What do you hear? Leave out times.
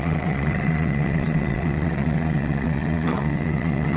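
Diesel engines of a Hitachi 200 excavator and a dump truck running steadily, with a steady high whine over the engine hum.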